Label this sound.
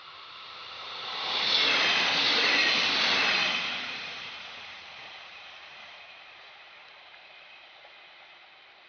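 train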